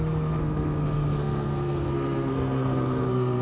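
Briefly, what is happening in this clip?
Kawasaki Z900's inline-four engine through a full-system aftermarket exhaust, under way.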